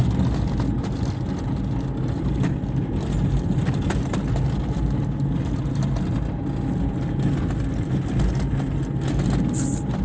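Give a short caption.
Car driving on an unpaved dirt road, heard from inside the cabin: a steady low rumble of engine and tyres on the gravelly surface, with occasional brief knocks and rattles from the bumps.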